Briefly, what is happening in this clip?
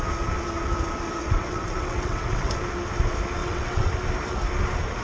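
Electric bike's hub motor whining steadily while riding, its pitch rising slowly as the bike speeds up, over wind buffeting the microphone.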